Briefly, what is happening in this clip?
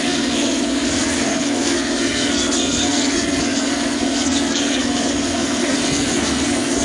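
A steady low hum that does not change.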